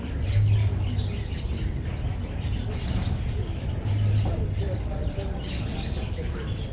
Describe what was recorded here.
Travessa do Sequeiro 11, 2715-311 Lisbon, Portugal. [I used an MD recorder with binaural microphones Soundman OKM II AVPOP A3]